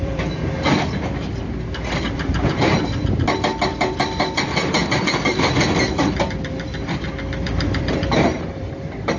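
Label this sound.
excavator engine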